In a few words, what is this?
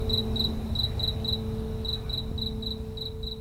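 cricket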